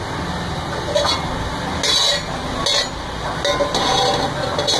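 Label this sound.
spatula and pot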